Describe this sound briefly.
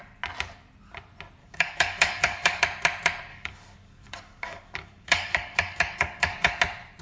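Chef's knife rapidly chopping green vegetables, bitter gourd among them, on a wooden cutting board.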